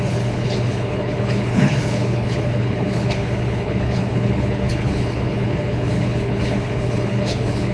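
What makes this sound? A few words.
machine hum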